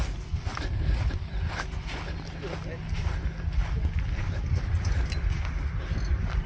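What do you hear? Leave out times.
Wind rumbling on the microphone outdoors, with scattered light clicks.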